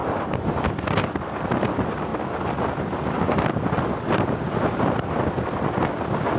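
Loud wind buffeting the microphone while riding along a road in a moving vehicle, with the low rumble of the ride underneath.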